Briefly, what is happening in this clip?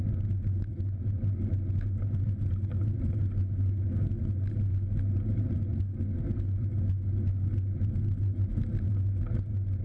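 Steady low rumble from riding a cross bike along a road, with no clear changes in level.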